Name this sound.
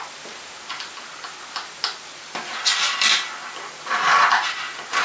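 knife sharpener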